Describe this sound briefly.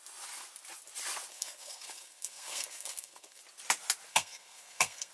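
Small wood fire crackling and popping.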